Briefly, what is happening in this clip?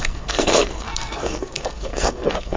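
Close-up eating sounds of a person biting and chewing a large braised blood sausage: many short, irregular wet smacks and clicks as the casing and filling are bitten through and chewed.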